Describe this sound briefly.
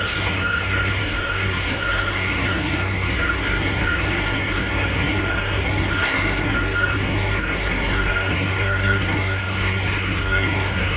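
Heavy diesel engines of asphalt paving machinery running steadily.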